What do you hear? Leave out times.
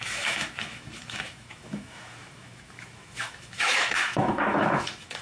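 Blue painter's tape being handled and pressed down by hand along a mold's edges on a wooden bench: scattered light taps and rubbing.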